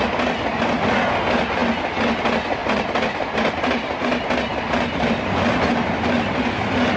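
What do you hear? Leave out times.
Passenger coaches of an express train passing at speed: rapid clickety-clack of the wheels over the rail joints.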